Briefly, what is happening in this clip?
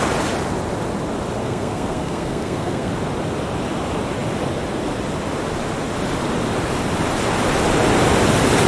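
Ocean surf.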